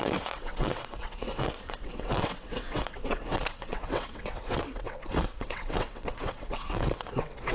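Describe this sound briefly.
Crushed ice crunched between the teeth in quick, continuous bites and chews, with crackling as handfuls of ice are scooped from the bowl.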